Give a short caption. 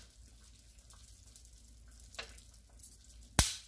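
Knife chopping down through corn on the cob onto a cutting board.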